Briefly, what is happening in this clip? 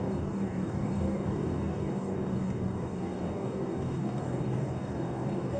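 City bus engine running and road noise heard from inside the bus as it drives steadily along.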